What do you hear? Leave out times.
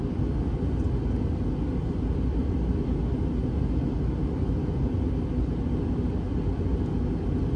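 Steady cabin noise inside an Airbus A321 airliner: a low, unchanging drone of jet engines and rushing air.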